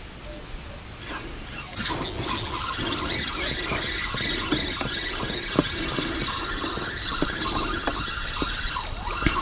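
Spinning reel working against a hooked fish on a bent rod: a sustained high buzzing with rapid clicks that starts about two seconds in, the sound of the reel's drag and spool under the fish's pull.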